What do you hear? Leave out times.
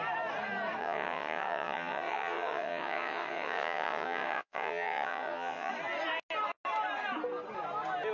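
A large crowd of spectators chattering, many voices talking over one another.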